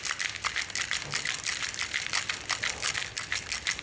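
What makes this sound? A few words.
cocktail shaker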